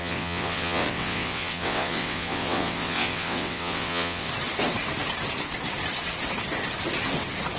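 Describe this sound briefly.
Storm wind and heavy rain, a loud, continuous rushing noise with a dense crackle running through it, with gusts buffeting the microphone.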